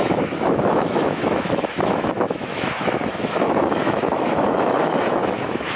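Jet noise from a Boeing 737-800's CFM56 turbofans at approach power as the airliner passes low overhead on final approach. The noise is steady, with gusty wind on the microphone mixed in.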